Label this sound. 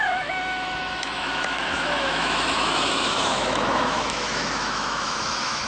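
rooster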